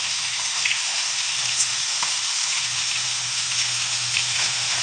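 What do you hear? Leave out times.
Battered squid rings deep-frying in hot oil in a pan: a steady sizzling hiss with fine crackling, and a few sharp clicks as metal tongs turn the rings. A steady low hum runs underneath.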